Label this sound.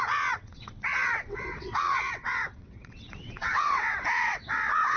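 crow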